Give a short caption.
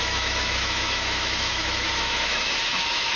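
Large band sawmill running and sawing through a big log.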